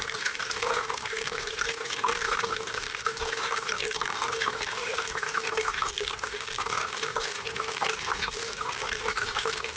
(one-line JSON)
{"title": "Villers-la-Ville, Belgique - Ry Pirot stream", "date": "2017-04-11 16:20:00", "description": "The small Ry Pirot stream in the woods, and walkers.", "latitude": "50.60", "longitude": "4.54", "altitude": "116", "timezone": "Europe/Brussels"}